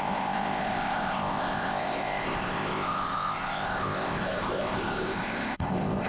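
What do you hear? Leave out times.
Honda Challenge race car's four-cylinder engine heard from inside the cabin at full racing effort, its note climbing steadily and dropping back sharply at each gear change or lift, several times over.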